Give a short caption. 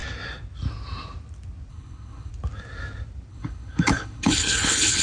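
Electric precision screwdriver driving small screws into a metal phone case frame.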